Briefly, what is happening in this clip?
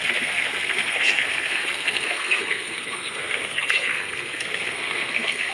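Shallow muddy floodwater running steadily over gravel and a concrete edge, with a constant rush and trickle.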